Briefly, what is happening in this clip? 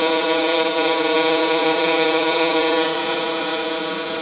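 AC TIG welding arc on aluminum from an Everlast Typhoon 230.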